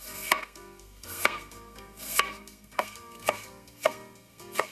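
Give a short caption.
Chef's knife cutting a Persian cucumber on a bamboo cutting board.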